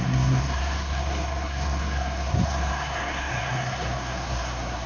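Small electric blower fan of a wood-burning pyrolysis camp stove running steadily, forcing air up into the fire from below: a low hum with a faint steady whine over it. A soft knock about two and a half seconds in.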